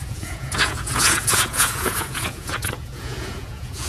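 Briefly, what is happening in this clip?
Handling noise as a plastic DVD case, its disc and a paper insert are moved about: rustling and scraping.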